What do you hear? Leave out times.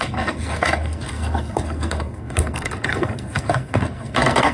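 Clear plastic blister tray from an external hard drive box being handled: irregular light clicks and crinkles of stiff plastic.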